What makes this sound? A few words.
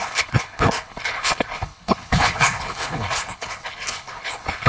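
punching bag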